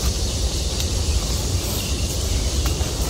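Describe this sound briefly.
Outdoor garden ambience: a faint, steady high chirring of insects over a low steady rumble, with a few light clicks.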